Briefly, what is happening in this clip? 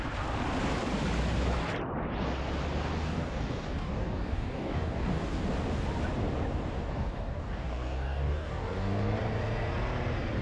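Jeep engine pulling through a water crossing, its pitch rising and falling, with water splashing and rushing around the vehicle and wind buffeting the microphone.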